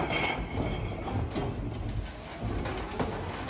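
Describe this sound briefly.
Heil 5000 rear-loader garbage truck running while plastic trash carts are rolled up and tipped into its hopper: repeated clattering, knocking and metal clanks over the engine.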